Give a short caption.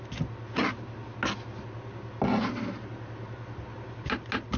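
Chef's knife slicing button mushrooms on a plastic cutting board.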